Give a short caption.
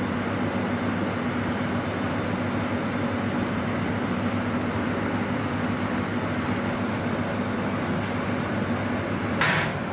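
A steady mechanical hum with a constant low drone, like a motor or fan running without change.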